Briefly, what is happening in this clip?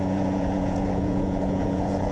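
Side-by-side UTV engine running at a steady speed while towing, over a continuous rushing noise.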